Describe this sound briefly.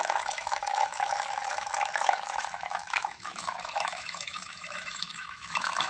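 Warm water poured in a steady stream from a glass bottle onto ground coffee in a paper filter, splashing and trickling.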